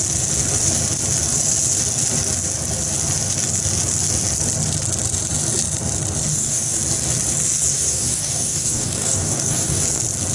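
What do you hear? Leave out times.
Octopus-cut red wiener sausages sizzling in oil in a nonstick frying pan on a gas stove: a steady frying hiss, with a steady low hum underneath.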